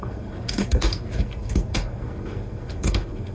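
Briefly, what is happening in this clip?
About a dozen light, irregular clicks from a computer keyboard and mouse, some in quick clusters, over a faint low steady hum.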